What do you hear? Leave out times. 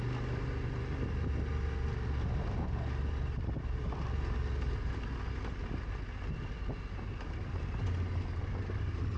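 Yamaha Ténéré 700's parallel-twin engine running steadily as the motorcycle is ridden off-road.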